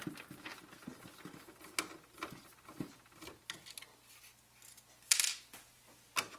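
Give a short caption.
Screwdriver backing out the small screws that hold the printhead of an Epson WorkForce WF-2850 inkjet printer: irregular light clicks and scrapes of the driver in the screw heads and against the plastic carriage, with a few louder clicks spread through.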